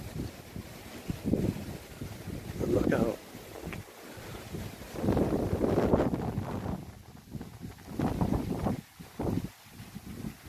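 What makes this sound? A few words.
wind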